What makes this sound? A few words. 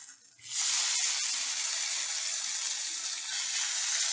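frying fish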